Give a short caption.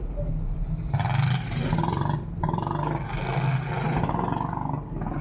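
Go-kart engine running steadily.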